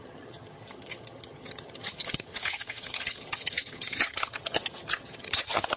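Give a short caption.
A hockey card pack's foil wrapper being torn open and crinkled by hand.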